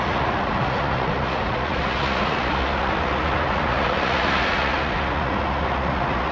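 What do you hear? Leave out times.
BMW E36 M3 straight-six running through its newly installed aftermarket exhaust, heard from inside the car while driving slowly.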